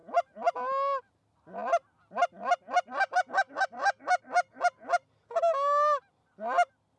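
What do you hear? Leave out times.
Canada goose call blown by a hunter to bring in geese: single honks and long drawn-out moans.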